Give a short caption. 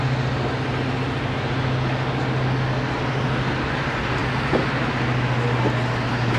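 Class 55 Deltic diesel locomotive's twin Napier Deltic two-stroke engines running with a steady low drone as the train moves off slowly, heard from a carriage window behind the locomotive.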